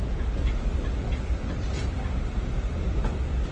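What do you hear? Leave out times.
Steady low rumble of road and engine noise inside the cab of a large vehicle, apparently a bus, driving on wet roads in the rain. A faint hum rises and fades a few times.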